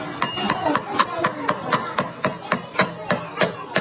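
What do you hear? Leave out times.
A knife chopping rapidly on a cutting board.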